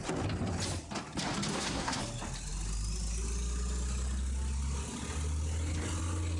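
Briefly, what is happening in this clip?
Mack LE garbage truck with an Amrep automated side loader working a cart.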